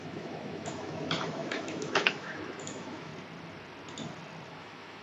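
A few faint computer mouse clicks, scattered over the first half, in near silence.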